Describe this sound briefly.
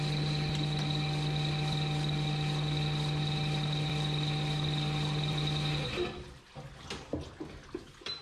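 Cylinder honing machine running steadily with its stones stroking in an engine block's bore under honing oil: the rough-in stage with coarse stones.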